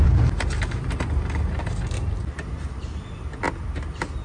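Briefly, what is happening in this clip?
Socket wrench on an extension bar turning bolts on a car's radiator support, giving a scattered series of sharp metallic clicks and knocks.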